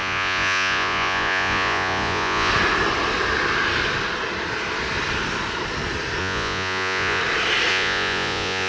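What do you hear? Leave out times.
Twin CFM56-7B turbofan engines of a Boeing 737-800 running at low taxi power.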